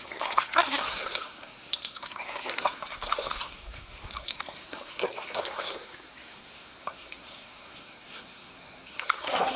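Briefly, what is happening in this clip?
Canoe paddle strokes in river water.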